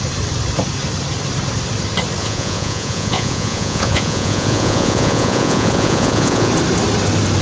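Toyota Kijang's engine running at low speed as the car rolls slowly closer, its steady hum growing louder over the second half, with a few faint clicks.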